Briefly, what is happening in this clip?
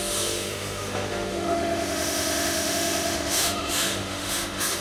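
Opened hermetic refrigerator compressor running on mains power through clip leads: a steady electrical hum with a pitched buzz that grows stronger and weaker, and a few sharp knocks from handling.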